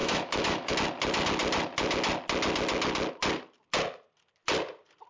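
Homemade minigun-style rotating rig of rifles firing a rapid string of shots for about three and a half seconds, followed by two last single shots.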